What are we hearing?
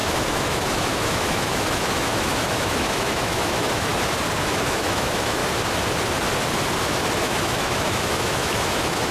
Waterfall / Dam / River in Suburbs
This is recorded at Droescher's Mill in Cranford NJ. The local dam used to power a waterwheel. The wheel is no longer in operation but it's still a nice relaxing spot. A little waterfall is in the foreground, a big waterfall (the dam) is in the background, and the sounds of traffic are audible faintly.
It can be played as a loop.
Zoom XYH-5 > Zoom F1 Field Recorder
ambient, creek, current, field-recording, loop, river, water, waterfall